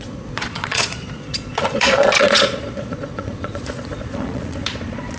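Hard plastic parts of a toy gel blaster being handled and set down on a tile floor: a click about a second in, then a louder clatter of knocks around two seconds in, with a few small clicks after.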